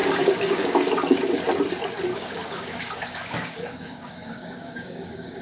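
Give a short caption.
Toilet flushing.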